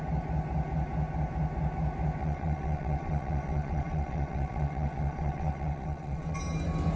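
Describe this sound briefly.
Diesel switcher locomotive running close by with a steady, pulsing engine beat.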